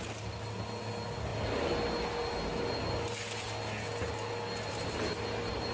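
Upright bagless vacuum cleaner running on a laminate wood floor: a steady motor whine over suction noise, with short surges of hiss as it is pushed over the dust.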